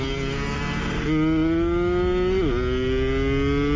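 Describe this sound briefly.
Two-stroke Yamaha F1ZR engine in 120cc tune running hard under way.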